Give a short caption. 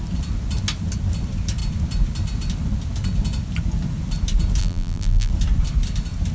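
Wood fire burning in a small camp wood stove: irregular sharp crackles and pops over a steady low rumble.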